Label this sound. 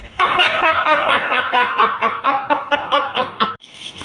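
laughter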